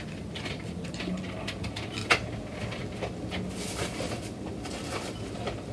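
Small plastic clicks and light rattling of Lego bricks being handled and searched through, irregular and quiet, with a stronger click about two seconds in and the loudest, sharp click a little past four seconds.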